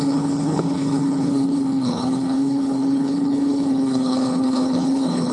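Motorcycle engine idling steadily at an even pitch, with a brief dip about one and a half seconds in.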